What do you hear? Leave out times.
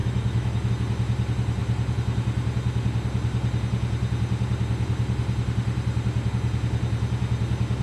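Front-loading washing machine running, a steady low motor hum with a fast, even pulse that does not change.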